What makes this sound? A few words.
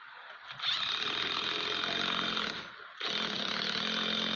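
electric wrench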